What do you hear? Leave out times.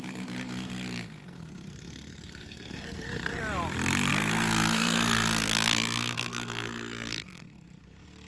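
Dirt-bike engines revving and easing off as riders lap a tight dirt flat-track course, the sound swelling and fading again and again as the bikes pass close by and move away.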